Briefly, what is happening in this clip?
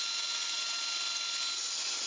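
Belt grinder running, with a steel knife blade cut from a plow disc pressed against the abrasive belt to grind its edge bevel: a steady, loud grinding hiss with a thin steady whine.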